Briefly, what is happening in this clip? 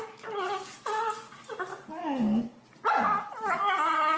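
Two puppies play-fighting, with a run of high, bending whines and yips in short bursts.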